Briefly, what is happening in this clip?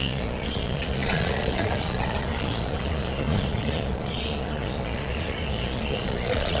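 Ambient background.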